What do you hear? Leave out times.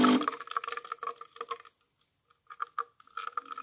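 Capsule espresso machine's water pump humming steadily as it forces water through the capsule and coffee streams into the mug.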